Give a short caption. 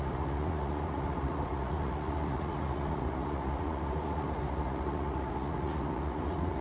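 Steady hum and noise inside an electric commuter train car, with several steady tones held at an even pitch and a few faint clicks.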